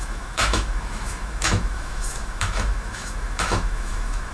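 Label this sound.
clicks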